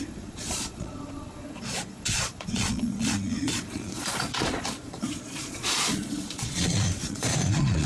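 A paintbrush rubbing paint on in faint, irregular strokes, with one sharper stroke about halfway through.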